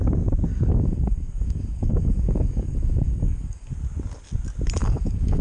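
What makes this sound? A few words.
wind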